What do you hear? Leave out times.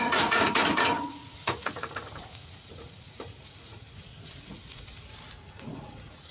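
Diced potatoes and green vegetable cubes frying in oil in a wide pan, with a steady sizzle while a metal spoon stirs and scrapes them in quick, repeated strokes.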